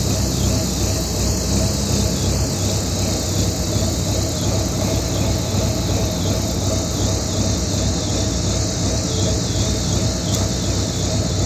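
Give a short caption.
Tractor diesel engines running steadily, including a Case IH front-loader tractor working its bucket in slurry, with a constant engine drone and no breaks.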